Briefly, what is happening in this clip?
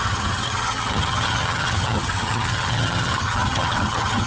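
Electric hand mixer running steadily as its beaters whip cake batter in a glass bowl.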